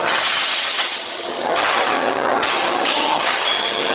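Airsoft guns firing sharp single shots, about four of them roughly a second apart, over a steady background noise.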